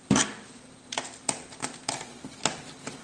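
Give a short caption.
Irregular metallic clicks and short scrapes of a knife tip used as a screwdriver on a small screw in an Asus Eee PC netbook's screen frame, as a stubborn screw is worked loose.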